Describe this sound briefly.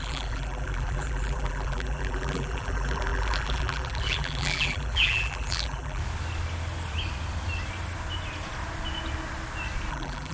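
Small songbirds chirping and twittering in short bursts over outdoor ambience.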